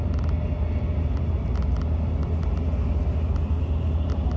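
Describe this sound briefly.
Shinkansen bullet train running at speed, heard from inside the passenger car: a steady, loud low rumble of wheels and running gear, with a faint high whine coming and going.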